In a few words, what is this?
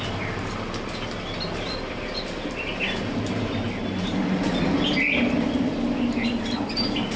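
small birds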